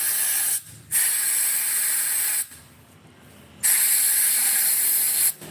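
Compressed-air blow gun hissing into a port of a Honda Supra 125 cylinder head in three long blasts, each a second or more with short pauses between. The chamber is filled with liquid to check whether the valves seal, and the valves turn out to be leaking.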